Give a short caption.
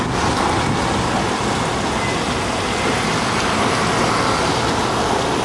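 Steady road traffic noise on a city street, with buses and cars running.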